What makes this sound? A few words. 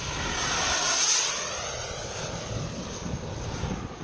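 model airplane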